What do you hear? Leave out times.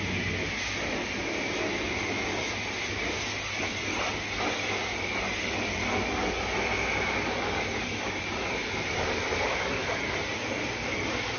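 High-pressure wash wand at a self-serve car wash spraying water onto a car's bodywork and wheel: a steady hiss of spray.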